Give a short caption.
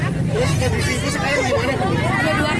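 Crowd chatter: many people talking at once, with no single voice standing out, over a low steady rumble.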